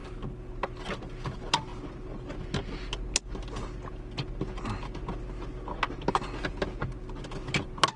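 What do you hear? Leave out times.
Plastic centre air-vent panel of a BMW E46 dashboard being worked back into its opening: scattered clicks, taps and rubbing of plastic trim.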